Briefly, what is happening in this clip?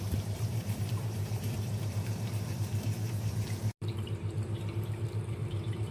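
Running water splashing onto molokhia leaves in a stainless steel strainer as they are rinsed and rubbed by hand, over a steady low hum.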